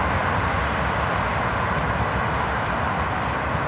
Sound of traffic from Franklin D. Roosevelt East River Drive commonly known as the FDR Drive.
Also in the background sounds from the basketball park.